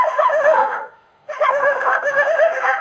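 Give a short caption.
A dog crying out in distress while being carried off by a big cat.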